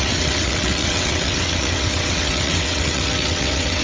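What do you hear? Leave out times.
Outrigger boat's engine running steadily while underway, a constant low drone with a rush of water and wind over it.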